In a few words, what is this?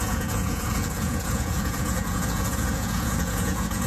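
truck engine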